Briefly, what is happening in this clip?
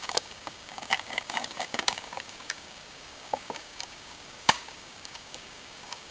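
Thin plastic packaging crackling and crinkling as it is cut with a pocket knife and pulled apart.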